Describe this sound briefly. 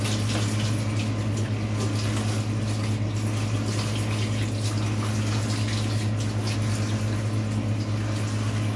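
Water running from a kitchen faucet into the sink while the sink is rinsed out, with scattered small splashes and knocks. A steady low hum runs underneath throughout.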